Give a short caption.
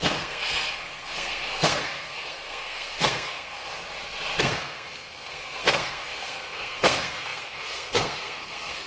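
Steam locomotive 3801 (a C38-class Pacific) working hard at low speed, its exhaust chuffing in slow, separate beats.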